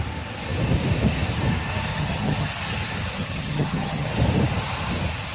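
Distant jet airliner engines running at taxi power, a steady faint high hum, with wind gusting on the microphone.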